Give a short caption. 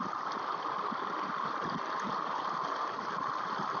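Steady rush of running stream water throughout.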